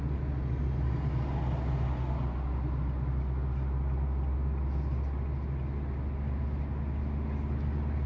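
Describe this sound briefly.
Car interior noise while driving: a steady low rumble of engine and tyres on the road.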